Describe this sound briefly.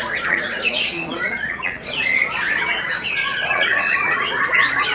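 Several white-rumped shamas (murai batu) singing at once in a continuous, dense stream of rapid repeated notes, trills and whistles, with people's voices underneath.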